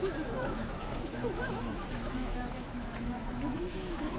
ambience in franciscan garden, old town, Prague. people seem to appreciate this lovely place. sounds of kids from the nearby kindergarden and steps from pedestrians.
(SD702, Audio Technica BP4025)
Prague-Prague, Czech Republic, 2 October 2012